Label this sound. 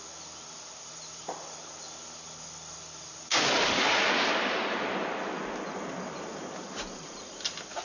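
rifle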